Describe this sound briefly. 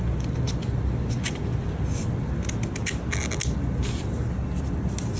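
Light clicks and scratchy rustling in several short bunches as an Apple Watch Ultra and its woven Alpine Loop band are handled and the band is slid into the watch's band slot. A steady low hum runs underneath.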